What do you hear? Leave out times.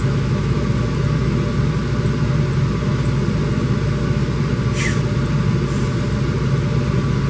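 Steady low rumble with a constant hum underneath, which the speaker puts down to water running next door.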